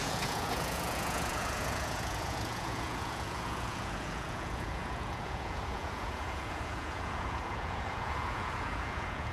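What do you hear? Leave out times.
Airbus A330 twin-engine jet airliner on its takeoff roll.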